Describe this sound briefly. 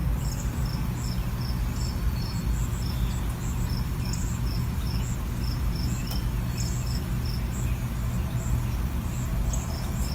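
Crickets chirping in steady trains of short, high, evenly spaced pulses, over a constant low rumble.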